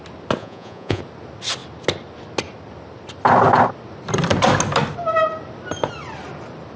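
A few soft steps, then a heavy carved wooden door being opened: a clunk and rustle about three and a half seconds in, followed by a short creak of the hinge.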